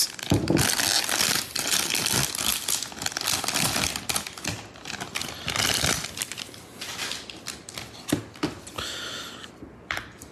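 Plastic wrapper of a 2021 Bowman baseball card value pack being torn open with a sharp rip at the start, then crinkling and rustling as its cardboard insert and the foil packs inside are pulled out. The rustling thins out toward the end, with a few light clicks near the end.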